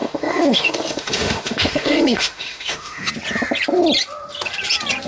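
Domestic pigeons cooing: several rolling coos that rise and fall in pitch, with a few short higher bird chirps between them.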